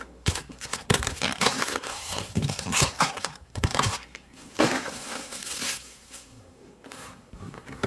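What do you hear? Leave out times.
Plastic shrink wrap crinkling and tearing as it is peeled by hand off trading-card boxes.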